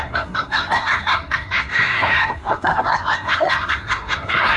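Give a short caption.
A high-pitched, squeaky voice giggling and chattering in quick bursts.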